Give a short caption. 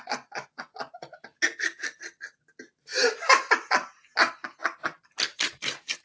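A man laughing hard.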